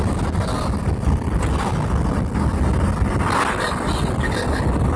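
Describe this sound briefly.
Steady rumble of a car driving along a road: engine and tyre noise heard from inside the moving vehicle.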